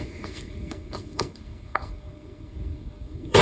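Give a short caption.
Scattered faint clicks and taps of a screwdriver working out the screws that hold the rear cover of a steering wheel.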